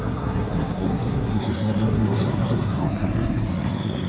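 NJ Transit Multilevel coaches rolling past at a platform as the train arrives, with a loud steady rumble of wheels on rail. Faint high squeals from the train start about one and a half seconds in as it slows.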